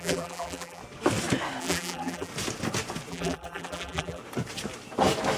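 Puppies tussling on a newspaper-covered floor: paper rustling and crinkling, with a few short puppy vocalizations.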